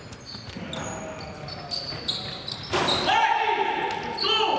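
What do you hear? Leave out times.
Basketball bouncing on a hardwood gym floor during play, with players' voices calling out across a large gymnasium.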